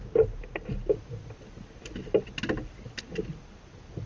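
Irregular knocks and clicks of fishing gear being handled on a small inflatable boat as a landing net is picked up, the loudest about half a second in and again just past two seconds.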